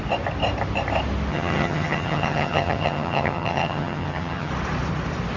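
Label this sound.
mortar grinding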